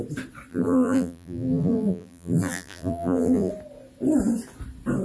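Small dog growling in play-fighting: a string of about seven short growls, roughly one a second, while it wrestles.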